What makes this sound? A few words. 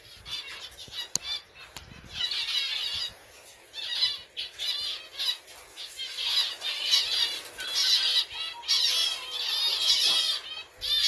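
zebra finch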